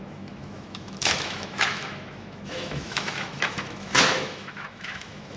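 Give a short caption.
Handling noise as a large paper sheet is lifted and moved about on a flat-screen monitor panel, in several short rustles, with a few dull knocks of the panel on the table.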